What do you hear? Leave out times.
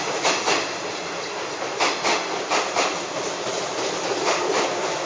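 JR 113 series electric multiple unit running in past the platform, its wheels clacking over the rail joints in quick pairs of beats as each bogie passes, slowing as it arrives.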